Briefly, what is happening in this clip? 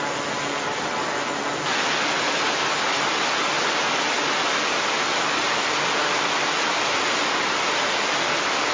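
Loud, steady roar of a carrier-based E-2 Hawkeye's twin turboprop engines running on the flight deck as it is readied on the catapult.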